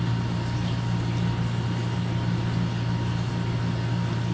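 Steady low hum with a faint high-pitched tone above it: unchanging room background noise, with no distinct event.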